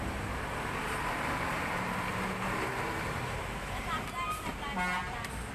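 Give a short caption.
Busy city road traffic: vehicle engines running and horns honking.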